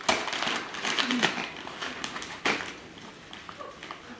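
Wrapping paper crinkling and tearing as a dog rips and shakes it open with its teeth. The rustling is busiest in the first three seconds and quieter after.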